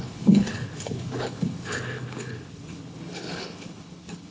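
Clock ticking about twice a second in a quiet room, the first couple of ticks louder, over the faint steady hum of an old film soundtrack.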